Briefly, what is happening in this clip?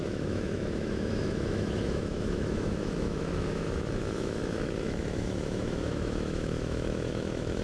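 Motorcycle engine running while riding, heard under wind rushing over the camera's microphone.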